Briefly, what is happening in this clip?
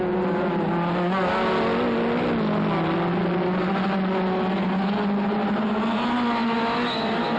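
Several modified touring-car race engines running hard together as a pack of cars takes a bend on an oval track, at high revs with their pitches wavering up and down as they lift off and accelerate.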